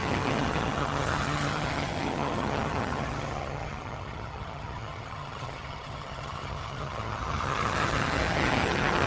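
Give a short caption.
Road traffic passing on a snow-covered street.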